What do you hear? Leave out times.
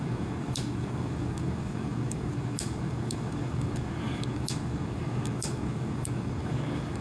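Sharp, scattered metallic clicks from a lock pick and tension wrench working the five pin stacks of an Abus Silver Rock padlock. There are about seven clicks at uneven intervals.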